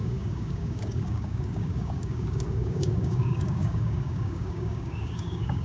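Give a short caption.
Buckeye hens pecking and scratching in loose potting soil: scattered soft clicks and rustles over a steady low rumble.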